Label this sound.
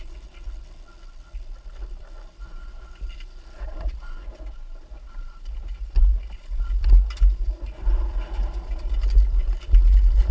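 dirt bike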